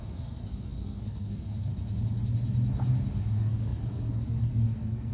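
A CSX freight train's autorack cars rolling along the track: a steady low rumble with a hum that grows louder about halfway through.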